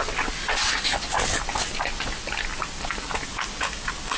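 Close-miked chewing of raw salmon with the mouth closed: a run of soft, wet, irregular mouth clicks and smacks.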